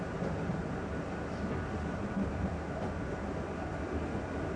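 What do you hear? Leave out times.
Electric multiple unit train running steadily along the line, heard from inside the driver's cab: an even rumble of wheels on rail and running gear.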